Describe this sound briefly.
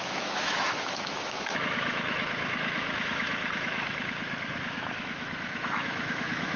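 Wet squelching and crackling of raw chicken pieces being squeezed and turned by hand in a thick spiced marinade in a clay pot, with scattered small clicks.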